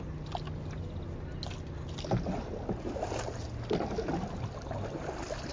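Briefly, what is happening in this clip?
Knocks and clatter as fishing longline gear is handled in a small wooden boat.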